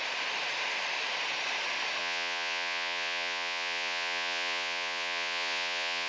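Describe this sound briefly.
Airbus A320-family jet engines running at low thrust as the airliners taxi: a steady rushing hiss with a high whine.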